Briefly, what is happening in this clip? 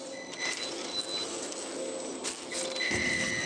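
Axial Ryft RBX10 RC rock bouncer's electric motor and geared drivetrain whining in short on-off throttle bursts, with its tyres and chassis scraping and knocking against rock as it crawls and bounces up a boulder.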